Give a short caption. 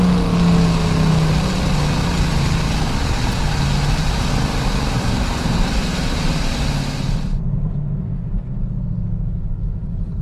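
Supercharged HEMI V8 of a tuned Dodge Challenger Hellcat driving at speed with its exhaust cutouts open, so the exhaust bypasses the rear mufflers.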